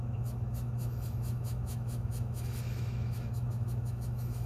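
Graphite pencil shading on drawing paper: quick back-and-forth hatching strokes, several short scratches a second, over a steady low hum.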